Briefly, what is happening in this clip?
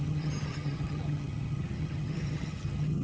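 Low rustling and irregular thumps of camera handling or footsteps on a dry wash.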